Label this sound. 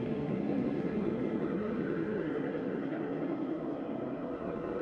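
RC truck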